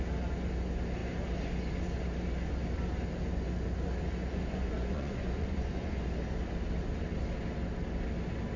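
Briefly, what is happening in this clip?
Scania L94UB Wright Solar bus heard from inside the passenger saloon.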